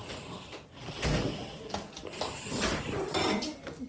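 Household handling noises: a few short, sharp knocks and clatters, the loudest about a second in and another near the end, with softer knocks between.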